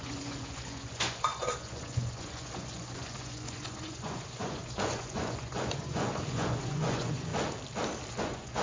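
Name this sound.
spatula stirring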